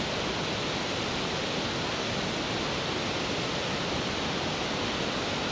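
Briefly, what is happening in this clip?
Waterfall water rushing steadily.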